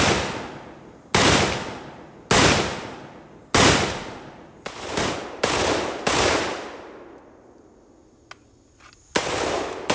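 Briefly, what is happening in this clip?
AR-15 rifle with a 14.5-inch 5.56 NATO/.223 barrel firing semi-automatic, each shot sharp with a ringing echo tail.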